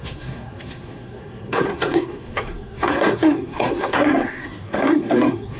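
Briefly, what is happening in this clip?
Clear plastic lid and feed-tube pusher of an electric food processor being handled and fitted onto the loaded bowl.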